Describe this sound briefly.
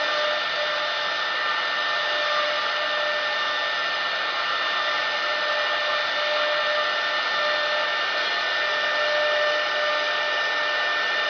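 CNC router spindle running at high speed, a steady high-pitched whine with a hiss, as its small bit carves a wooden workpiece turned on the rotary axis.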